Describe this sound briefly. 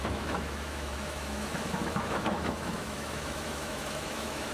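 Heavy diesel engine of a Zoomlion excavator running under load, its low note shifting a few times, with scattered crunching and scraping of stone and dirt as the machine works.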